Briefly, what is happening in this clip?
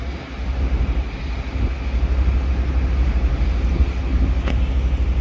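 Wind buffeting the microphone on the deck of a moving ferry, a low rumble that rises and falls in gusts over the steady drone of the ferry's engine and water.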